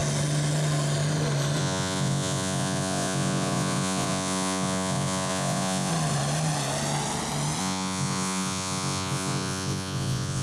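Diesel pulling tractor's engine running hard at full throttle as it drags a weight-transfer sled, with a high whine over it. After about eight seconds the pitch wavers and falls as the tractor slows to a stop under the sled's load.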